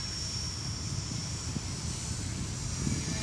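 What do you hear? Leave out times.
Align T-Rex 450 Pro electric RC helicopter in flight: a steady high-pitched whine from its brushless motor and rotor head.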